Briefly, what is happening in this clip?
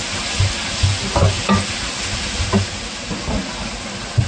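Shredded cabbage and carrot sizzling in a metal pan while being stirred with a wooden spatula, with frequent sharp knocks and scrapes of the spatula against the pan.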